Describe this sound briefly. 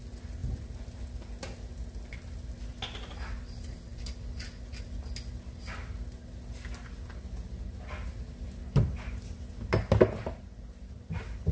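A metal utensil clinks and scrapes against a large metal pan of thick sausage gravy as it is stirred.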